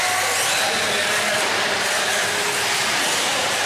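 Several 1/8-scale RC off-road buggies racing together, their motors making a high whine that keeps rising and falling in pitch as they speed up and slow down around the track.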